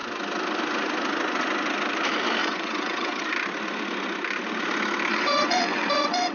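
Steady engine-like rumble as a toy tractor pulling a trailer moves along, then two short two-note horn toots about half a second apart near the end.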